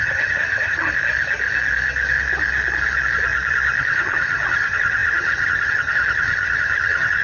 Ecological pool, Frogs chirping
Zoom H2n MS+XY
Nantou County, Puli Township, 桃米巷16號, 17 May, 20:42